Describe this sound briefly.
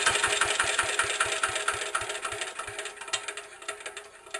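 Lister LT1 single-cylinder diesel stationary engine running down after its fuel is cut off with the stop lever.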